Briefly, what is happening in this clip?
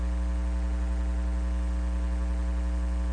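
Steady electrical mains hum: a constant low buzz with a ladder of evenly spaced overtones and faint hiss, unchanging throughout.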